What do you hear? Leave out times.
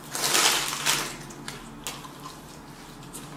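Chewing a mouthful of chicken gyro and crinkling its paper wrapper in short bursts.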